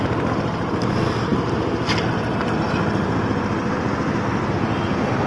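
Motorcycle engine running steadily, with a faint click about two seconds in.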